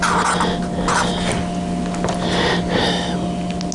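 Pen writing numbers on a paper note card: faint, short scratching strokes over a steady low hum, with a light click near the end.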